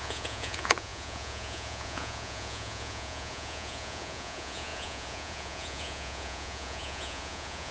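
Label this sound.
microphone noise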